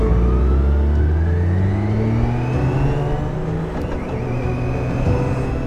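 BMW K1600 Grand America's inline-six engine pulling away and accelerating, its pitch rising for about three and a half seconds, then dropping at an upshift about four seconds in and running steadily in the next gear.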